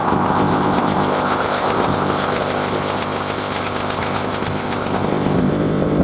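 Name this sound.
tractor engine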